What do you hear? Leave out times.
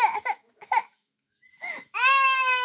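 Toddler crying.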